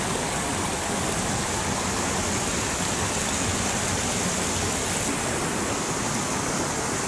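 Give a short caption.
Mountain river running over rocks and boulders.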